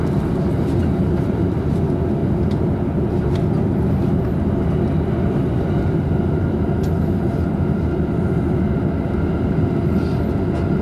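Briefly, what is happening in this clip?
Inside a JR East Tokaido Line double-decker Green car running at speed: a steady, even rumble of the train on the rails.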